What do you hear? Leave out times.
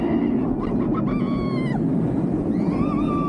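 Rush of wind and rumbling wheels on a Bolliger & Mabillard inverted steel roller coaster in motion.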